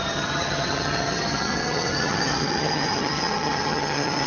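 Monarch 10EE lathe running up in speed on its thyratron vacuum-tube variable-speed drive: a steady machine whine from the spindle and drive rising gradually in pitch, levelling off near the end as it nears top speed.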